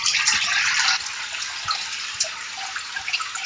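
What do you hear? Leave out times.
Hands sloshing water and paper pulp in a plastic vat.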